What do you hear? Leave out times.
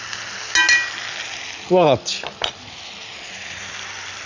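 Camel meat sizzling in a hot pot as a spoonful of vinegar goes in.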